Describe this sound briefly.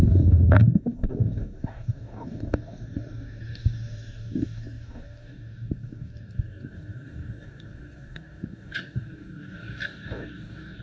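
Underwater sound picked up through a waterproof camera housing: a steady low rumble with many sharp clicks and crackles.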